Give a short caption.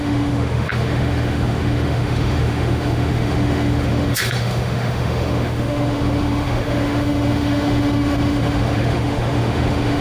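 Steady drone of farm feeding machinery running, the silage bunk feeder and silo chute equipment.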